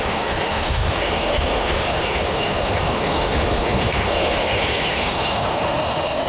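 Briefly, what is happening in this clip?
Steady, high-pitched chorus of insects, with scattered short chirps through it.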